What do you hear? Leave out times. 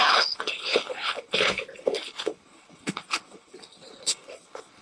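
Cordless impact driver whining.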